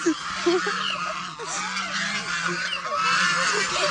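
A flock of white domestic geese honking, many overlapping calls, as the birds hurry toward a plate of food held out to them.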